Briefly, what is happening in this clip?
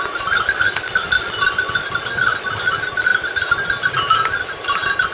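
Small collar bells on a pack of Porcelaine hounds jingling without pause as the dogs search for a hare's scent.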